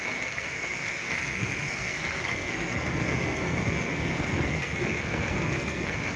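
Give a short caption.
Heavy rain falling steadily.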